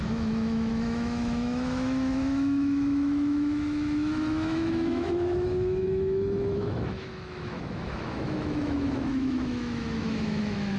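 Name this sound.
motorcycle engine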